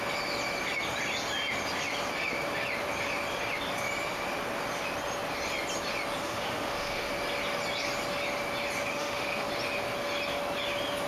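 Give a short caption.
Outdoor ambience.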